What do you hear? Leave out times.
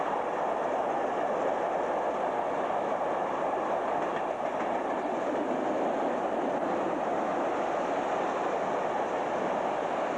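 A freight train of high-sided covered sliding-wall wagons passing close by, with a steady noise of steel wheels running on the rails.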